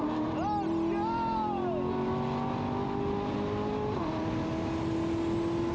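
Twin-turbocharged C8 Corvette V8 accelerating hard, heard from inside the cabin: the engine note climbs slowly through each gear and drops at upshifts right at the start and about four seconds in.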